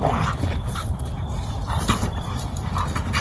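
A mixed-breed dog panting in short, irregular breaths while it plays, with a few faint clicks and scuffs.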